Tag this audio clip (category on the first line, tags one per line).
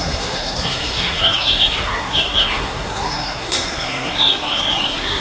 Soundscapes > Nature
Rossinyol
Baloo
Tudo